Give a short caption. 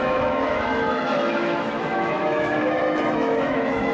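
Church bells ringing changes: many bells sounding in continuous overlapping rounds.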